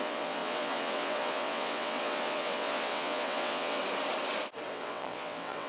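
Escalator running: a steady mechanical hum under an even hiss. The sound drops out for a moment near the end and comes back slightly quieter and without the hum.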